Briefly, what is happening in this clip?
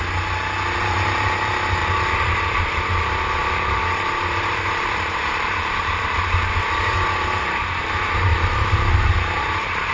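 Go-kart motor heard from on board, its pitch rising and falling as the kart speeds up and slows for corners, over a steady low rumble.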